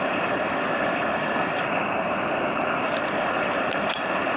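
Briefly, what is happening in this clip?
Steady rushing noise of a passing inland tanker barge and its wash on the river. A few sharp clicks break through.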